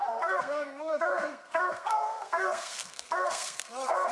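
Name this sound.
hound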